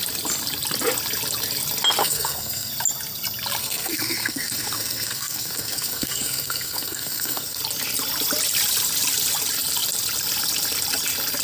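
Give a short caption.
Water trickling steadily while rice is washed.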